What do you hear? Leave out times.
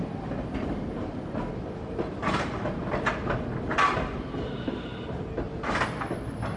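Okayama Electric Railway streetcar running along its track, its wheels clacking irregularly over rail joints.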